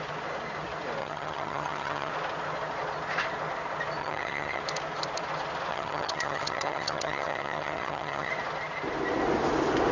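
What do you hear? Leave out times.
Czechoslovak 'Hektor' small diesel locomotive hauling a short train of goods wagons past: a steady running sound of engine and wheels, with a thin high wheel squeal on the curve coming and going.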